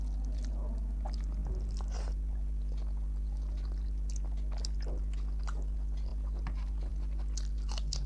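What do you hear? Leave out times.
Close-miked chewing and biting of a mouthful of rice, dal and vegetable fries, with scattered wet mouth smacks and a few sharper crunches.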